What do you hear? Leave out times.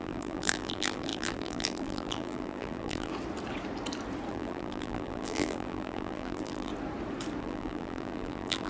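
Close-miked mouth sounds of a person eating chicken and rice: irregular wet clicks, smacks and small crunches of chewing and biting, coming in clusters, over a steady faint hum.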